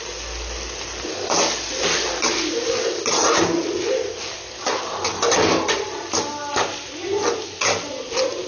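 A spoon stirring a thick onion-tomato masala in a metal kadai, scraping and knocking against the pan about once a second, over a faint sizzle of frying.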